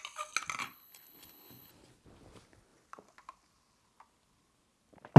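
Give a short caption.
A few scattered sharp clicks and knocks.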